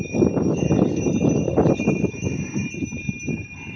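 Bells on a pair of working bullocks jingling steadily as the animals pull a wooden plough through dry soil, over a rough, irregular crunch and scrape of hooves and the plough in the dirt.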